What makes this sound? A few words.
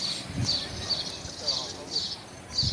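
bird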